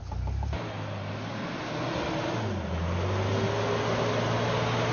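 Off-road 4x4 engine running under load as it drives through mud, its pitch rising and falling with the throttle, over a steady rushing noise. The sound changes abruptly just under a second in.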